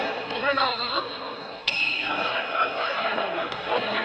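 Indoor handball play on a sports-hall court: the ball bouncing and shoes squeaking on the floor, with players' voices echoing around it. A sudden sharp squeal just before the middle is the loudest moment.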